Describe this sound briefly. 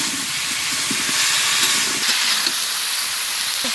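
Cauliflower florets and potato pieces tipped into hot mustard oil in a kadai: a sudden loud sizzle that carries on as a steady frying hiss.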